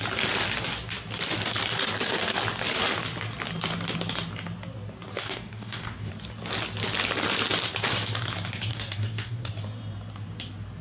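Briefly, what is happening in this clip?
Plastic courier mailer bag crinkling and rustling in irregular stretches as it is handled and turned over, over a faint steady low hum.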